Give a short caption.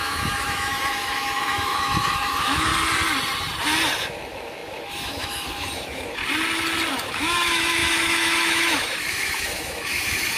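HuiNa 1593 radio-controlled model excavator's electric motors and gearboxes whirring in short runs that start and stop again and again as the cab swings round and the boom and arm move.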